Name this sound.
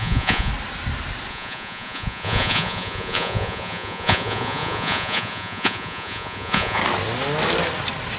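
hoe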